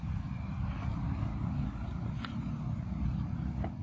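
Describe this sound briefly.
Steady low outdoor rumble.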